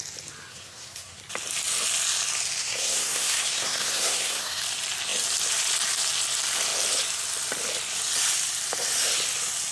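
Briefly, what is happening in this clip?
Chopped vegetables (onion, carrot, beans, green peas) sizzling in hot oil in a clay kadai while being stirred, with scattered ticks of the spoon against the pot.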